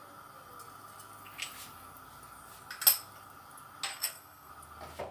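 A few light clinks and knocks of kitchenware as seasoning is added to a pan of olive oil, about four in all, the loudest about three seconds in, over a steady background hum.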